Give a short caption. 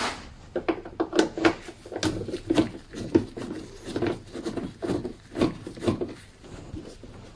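Plastic engine-bay trim and intake air duct on a BMW being handled and worked loose: scattered clicks and knocks with stretches of plastic scraping and rubbing.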